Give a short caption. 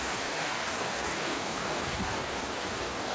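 Flood-swollen river after heavy rain rushing past a concrete bridge pier: a steady, full roar of fast turbulent water.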